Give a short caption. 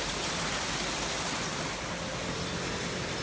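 Industrial plastic shredder and its feed conveyors running: a loud, steady mechanical hum with a low droning tone.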